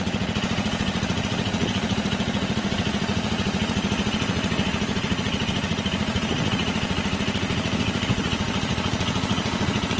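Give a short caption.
Engine of a motorized wooden country boat running steadily under way, with water rushing past the hull.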